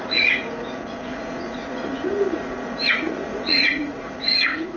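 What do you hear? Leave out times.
A bird giving short, sharp calls that drop in pitch.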